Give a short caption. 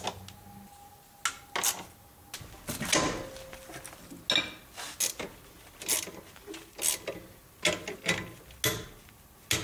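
Metal hand tools worked on a car's front steering during an inner tie rod replacement: a string of sharp, irregular clanks and knocks, some ringing briefly.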